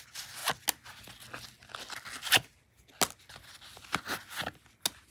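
Plastic cards being worked out of a tightly packed nylon card-sleeve wallet: irregular clicks and short scrapes of card edges against each other and the fabric.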